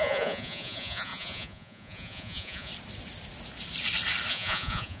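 Aerosol can of foaming degreaser spraying onto forge-blower parts, in two long hissing bursts with a short break about one and a half seconds in.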